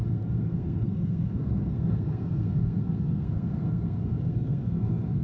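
Loud, steady low rumble heard inside a wide-body airliner's cabin during the landing rollout on the runway: engine and landing-gear noise with the wing spoilers deployed.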